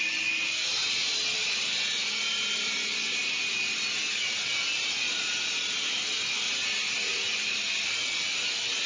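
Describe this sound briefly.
A bridge saw's diamond blade cuts granite under a water spray. It makes a steady, loud high-pitched whine over a hiss.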